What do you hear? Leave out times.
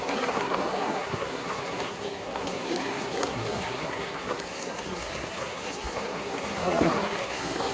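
Sea waves washing onto the shore.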